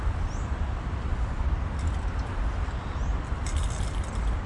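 Steady outdoor city background noise with a heavy low rumble. Two faint, short, high rising chirps come about half a second and three seconds in, and a few light clicks come about three and a half seconds in.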